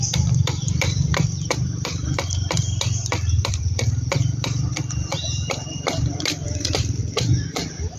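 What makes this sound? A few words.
knife on bark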